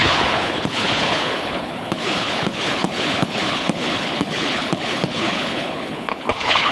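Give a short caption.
Aerial firework shells bursting in rapid succession.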